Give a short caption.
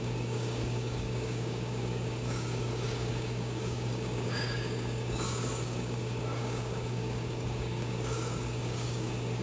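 An electric cooktop humming steadily under a pot of ramen, with occasional small pops from the broth.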